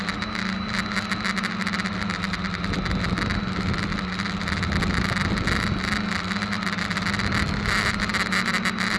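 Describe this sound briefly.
SK450KK2 quadcopter's electric motors and propellers whining steadily, heard up close from the onboard camera, the pitch wavering slightly with throttle.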